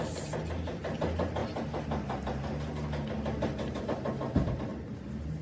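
An engine running at idle with a rapid, even pulse, and one sharp knock about four seconds in.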